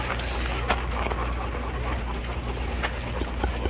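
Dogs panting close by, with scattered light scuffs and clicks from paws moving on gravel.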